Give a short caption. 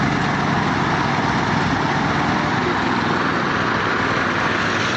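Steady running of construction machinery at a concrete pour: the engine of a self-loading concrete mixer and a walk-behind power trowel working the fresh slab.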